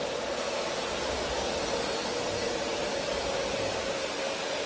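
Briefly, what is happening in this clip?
Upright bagless vacuum cleaner running steadily with a constant motor hum as it is pushed over a hardwood floor.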